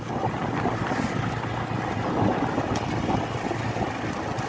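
Motor scooter riding along with its small engine running steadily, mixed with wind buffeting the microphone.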